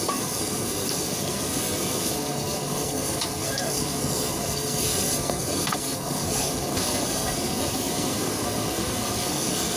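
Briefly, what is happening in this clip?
Food sizzling steadily in a wok as it is stir-fried with a metal spatula.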